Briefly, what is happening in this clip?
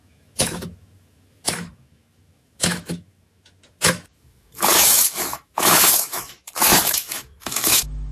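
Pink slime being poked, squeezed and pulled by hand.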